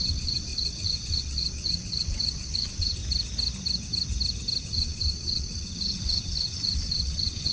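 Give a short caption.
Night insect chorus: crickets chirping in a fast, even pulse, over a low steady rumble.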